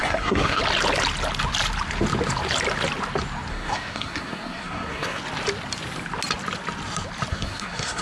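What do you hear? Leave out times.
Paddling on calm water: paddle strokes dipping and splashing, with water lapping around the paddleboards. Scattered small splashes and light knocks come through.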